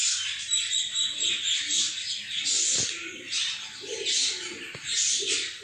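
Many small birds chirping continuously, with two short clicks about two and a half and four and a half seconds in.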